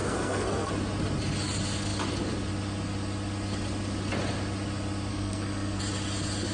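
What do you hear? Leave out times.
Automatic jug palletizer running: a steady machine hum, with swells of mechanical whirring and hiss as the overhead gripper moves, lifts a plastic jug and sets it onto the stack. A few sharp clicks are heard along the way.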